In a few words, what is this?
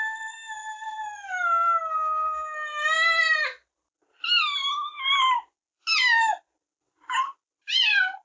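cat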